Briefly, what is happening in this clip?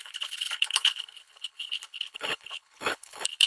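Screwdriver scraping light, flaky rust scale from the inside of a trash pump's rusted housing, the loosened flakes clicking and pattering down onto a towel.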